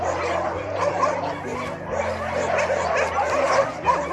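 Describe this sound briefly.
Many dogs barking and yelping at once, short overlapping barks and yips in a continuous chorus.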